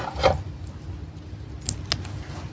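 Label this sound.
watch bracelet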